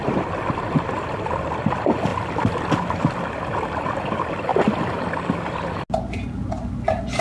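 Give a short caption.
Shallow creek water running, with many short splashes as a dog paws and digs at the water.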